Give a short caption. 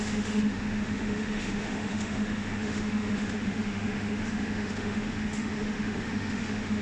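Steady hum of commercial kitchen machinery.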